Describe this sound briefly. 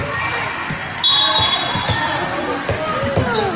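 Volleyball play in a large, echoing gym: ball hits and bounces come through again and again over players' calls and the chatter of people around the courts.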